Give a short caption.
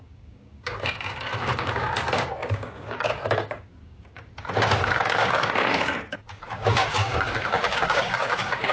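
Plastic toy track pieces clicking and knocking as they are fitted together.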